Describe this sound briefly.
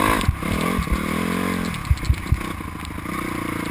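Motocross bike engine revving up and down as it is ridden round a dirt track, heard from a camera on the rider's helmet. Repeated sharp knocks and clatter come through as the bike crosses the ruts and bumps.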